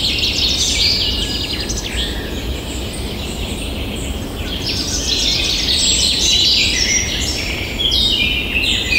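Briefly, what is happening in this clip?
Birds chirping and twittering in repeated bouts of many short high notes, over a steady low rumble.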